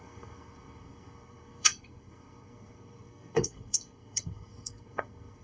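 A few faint, scattered light clicks and taps of a utensil against the plastic food processor bowl: one about two seconds in, a quick cluster in the middle, and one more near the end.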